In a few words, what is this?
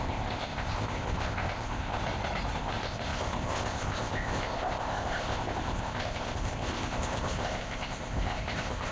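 freight train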